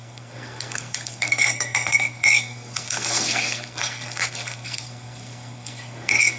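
Metal kitchen utensils clinking and scraping against a ceramic plate and a cutting board as pieces of food are lifted onto the plate. There are light taps throughout, and two ringing scrapes: one about one and a half seconds in and one near the end.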